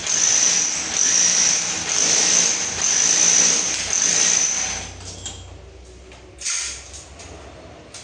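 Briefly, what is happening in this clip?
Ryu RRH 26 rotary hammer driving a 65 mm core bit into a wall.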